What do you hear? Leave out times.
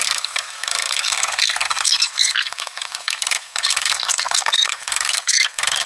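Rapid knocks and clatter of a hammer and wooden planks on timber formwork, mixed with frequent high squeaks and chirps.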